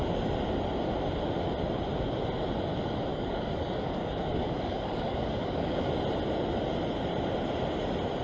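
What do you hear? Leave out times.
Ocean surf breaking and washing over coastal rocks, a steady wash of noise without pauses.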